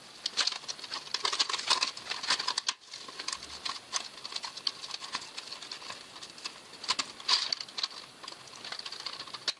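Irregular crackling and scratching as a strip of denim and a thin zinc sheet ring are worked by hand around a stainless steel flue pipe. The crackling comes in a thick spell in the first few seconds and again near the middle.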